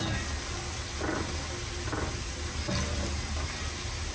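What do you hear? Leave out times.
Plastic spatula stirring and scraping flour batter in a ceramic bowl, with a few short knocks against the bowl, over a steady sizzle of frying.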